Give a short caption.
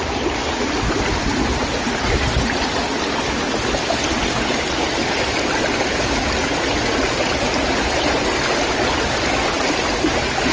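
Stream running steadily over rocks, heard close up, with a few faint knocks.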